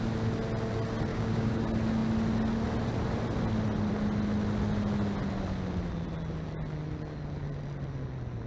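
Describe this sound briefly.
Radio-controlled model airplane's motor and propeller heard from on board in flight: a steady drone with wind rush on the microphone.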